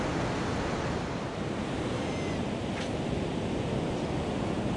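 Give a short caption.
Steady rush of ocean surf breaking on a sandy beach, mixed with wind buffeting the microphone.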